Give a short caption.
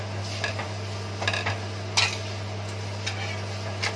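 A metal spoon and spatula clicking and scraping on a non-stick tawa while ghee is spread over a paratha.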